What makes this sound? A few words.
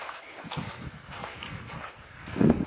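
footsteps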